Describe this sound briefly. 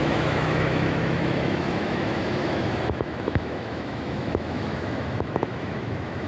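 A river in spate: brown floodwater rushing over rapids with a steady roar.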